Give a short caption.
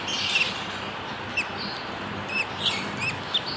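Budgerigar chirping.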